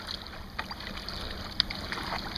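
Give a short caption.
Sea kayaks gliding over calm water: faint paddle splashes and drips, with a low rumble underneath.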